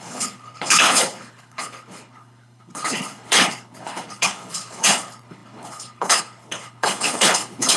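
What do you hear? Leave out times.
Two metal saucepans clanking and scraping on a hardwood floor as a toddler, standing with a foot in each, steps them along: an irregular clatter of knocks with short pauses between.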